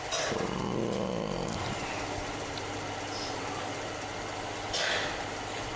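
A passing motor vehicle's engine, loudest about a second in and falling in pitch as it fades into a steady low hum.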